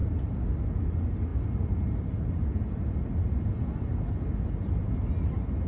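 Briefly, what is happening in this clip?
Steady low rumble of an Airbus A380's engines and rushing air, heard inside the passenger cabin on the landing approach.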